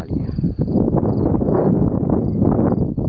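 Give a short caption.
Crickets trilling steadily in one high, unbroken note.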